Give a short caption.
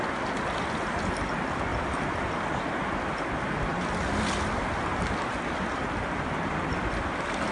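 Steady rush of river water spilling over a low weir.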